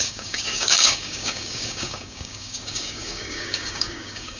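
Paper packaging being handled: two brief rustles, one about a second in and one near the end, with only faint handling noise between.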